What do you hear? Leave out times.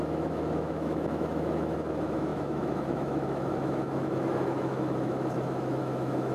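Steady drone of a car's engine and tyres heard from inside the moving car.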